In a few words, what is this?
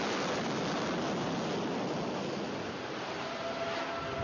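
jet engine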